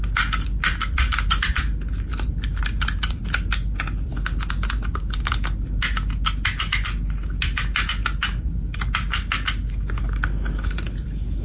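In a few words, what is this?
seat switch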